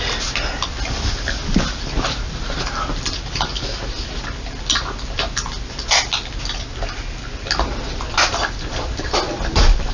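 Dog eating steak and rice off a ceramic plate: quiet chewing and licking broken by a few sharp clicks of teeth and food against the plate, the loudest about six seconds in and again near the end.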